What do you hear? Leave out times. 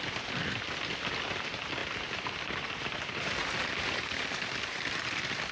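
Steady rain falling, an even hiss of drops.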